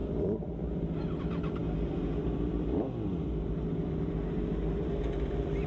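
Kawasaki Ninja sport-bike engine idling among other sport-bike engines, with a short rev that rises and falls about three seconds in.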